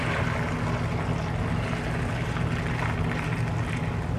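Hot pickling brine poured in a steady stream from a pot over young radish greens in a glass container, splashing onto the leaves.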